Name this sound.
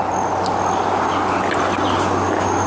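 cricket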